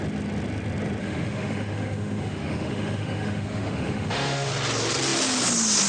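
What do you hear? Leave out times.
Avro Lancaster bomber's four Rolls-Royce Merlin piston engines droning in low flight.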